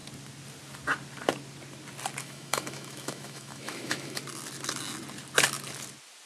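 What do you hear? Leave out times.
Plastic card sleeves and pack wrappers crinkling and crackling in the hands during trading-card handling: an irregular string of sharp crackles and clicks.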